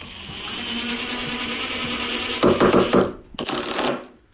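Cordless drill-driver whirring steadily as it drives a screw through a steel hinge into timber. About two and a half seconds in it changes to a loud rapid clatter of the clutch slipping as the screw seats, then a second short burst near the end.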